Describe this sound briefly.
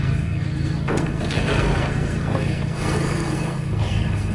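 A steady low machine hum.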